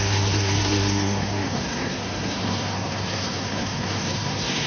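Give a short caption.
Handheld shower head running at full flow, a steady hiss of spray splashing against tiled wall and glass.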